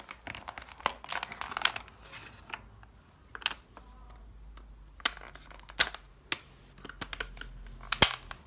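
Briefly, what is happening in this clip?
Hard plastic parts of a Dyson motorised cleaner head being handled and fitted together.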